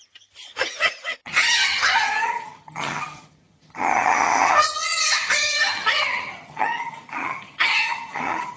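Puppy yelping and whining in a string of high, wavering cries, starting about a second in.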